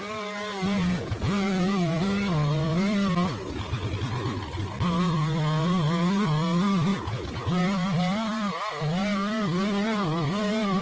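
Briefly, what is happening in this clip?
Two-stroke chainsaw cutting the wedge (face notch) into the base of a small tree.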